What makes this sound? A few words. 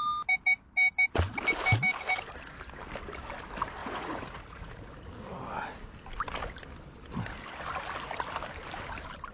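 metal detector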